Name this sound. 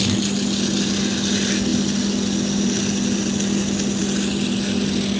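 fidget spinner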